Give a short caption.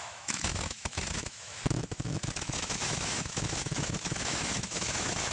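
Fireworks finale fired at close range.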